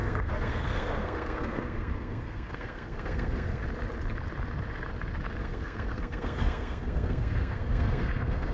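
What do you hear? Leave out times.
A 2019 Giant Trance E+ 2 electric mountain bike rolling fast down a dirt trail: a steady rumble of wind and tyres on the microphone.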